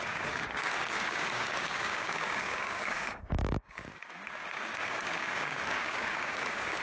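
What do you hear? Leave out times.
An audience applauding steadily, dense clapping from many hands.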